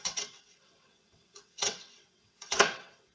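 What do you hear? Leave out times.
Kitchen knife slicing serrano chiles into rings on a plastic cutting board.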